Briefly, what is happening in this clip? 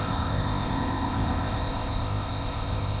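Triumph TR4 race car's four-cylinder engine under hard use, heard from inside the cockpit, its note falling and rising several times through the gears and corners.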